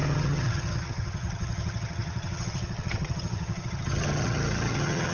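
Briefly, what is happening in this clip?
Yamaha Kodiak 450 ATV's single-cylinder four-stroke engine revving up and down again and again as the quad is driven through deep snow, easing back to a lower note between surges.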